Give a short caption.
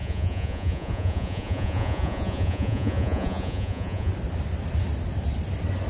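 Norfolk Southern freight train's locomotive horn blowing long blasts as the train approaches.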